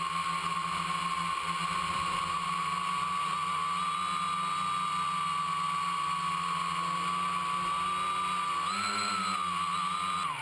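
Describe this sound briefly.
Quadcopter's electric motors and propellers heard from a camera on the frame: a loud, steady whine over a lower buzz.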